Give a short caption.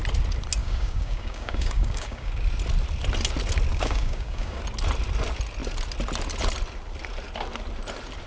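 Mountain bike riding over rough trail of roots and rocks: irregular clicks, knocks and rattles from the bike over the bumps, over a steady low rumble.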